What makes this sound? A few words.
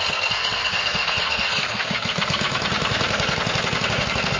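lawn mower engine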